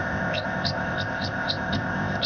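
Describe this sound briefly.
Newly hatched cuckoo Silkie chick peeping.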